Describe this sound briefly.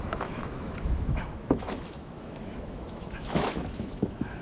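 Water sloshing against a Hobie kayak's hull on choppy water, with wind buffeting the microphone.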